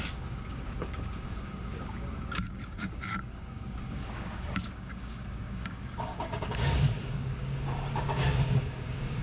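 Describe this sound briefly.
An engine running steadily, with scattered knocks and clicks.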